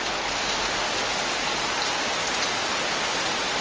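Steady, even hiss of background noise, with no distinct paper-crease or handling sounds standing out.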